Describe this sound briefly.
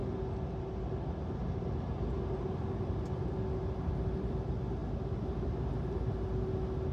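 Semi-truck running at highway speed, heard from inside the cab.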